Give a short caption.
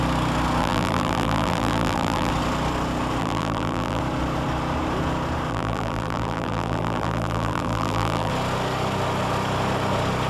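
John Deere snowblower's single-cylinder engine running steadily under load, with the rush of snow being thrown out of the discharge chute.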